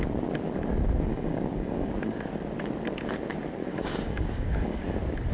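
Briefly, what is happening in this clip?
Mountain bike rolling through snow: a low rumble of the tyres in the snow and wind buffeting the bike-mounted camera's microphone.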